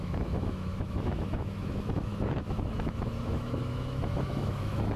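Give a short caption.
Motorcycle engine running under acceleration, its pitch rising gently.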